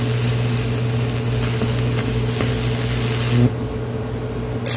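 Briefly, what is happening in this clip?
High-voltage discharge arcing across a wet wooden board as it burns a Lichtenberg figure: a steady electrical hum under a hissing sizzle.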